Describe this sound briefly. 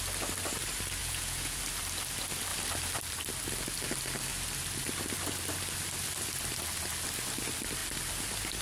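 Steady rain falling, an even hiss with many separate drops ticking close by throughout.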